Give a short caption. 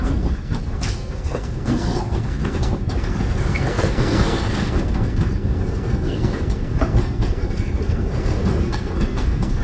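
Freight train led by an FS E405 electric locomotive moving very slowly past at close range.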